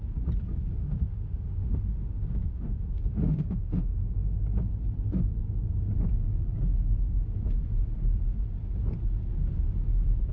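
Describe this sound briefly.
A Ford EcoSport driving on a wet road, a steady low rumble of engine and tyres, with scattered short sharp ticks and knocks.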